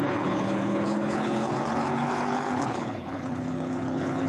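Race car engines running on the speedway: a loud, steady engine drone made of several pitches, which drops briefly about three seconds in and then comes back.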